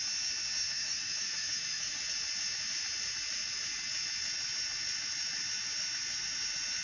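SKIL 4V cordless powered screwdriver running in reverse (loosening) at about 200 RPM, a steady high-pitched motor whine at an even pitch.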